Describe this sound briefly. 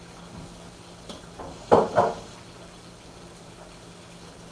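A plate and utensils knock and clink in three short clusters as dishes are handled. Under them runs the steady sizzle of fish frying in oil.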